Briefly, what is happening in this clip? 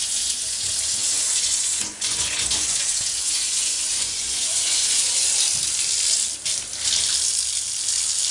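Water running steadily into a bathtub, an even hiss.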